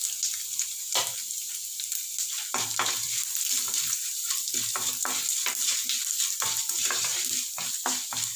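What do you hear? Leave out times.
Tempering spices and dal sizzling in hot sesame oil in a non-stick pan as a wooden spatula stirs them, with a steady hiss and many light clicks and taps of the spatula against the pan.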